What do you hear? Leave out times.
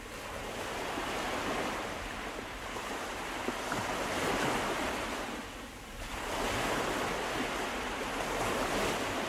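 Surf breaking on a beach.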